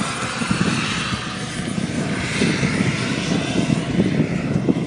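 Radio-controlled model helicopter in flight: an engine and rotor whine that drifts slowly up and down in pitch over an uneven low rumble.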